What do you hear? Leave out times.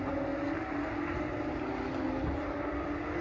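Porsche Carrera Cup race cars' flat-six engines at racing speed, a pack of several cars whose note drifts and fades as they pull away.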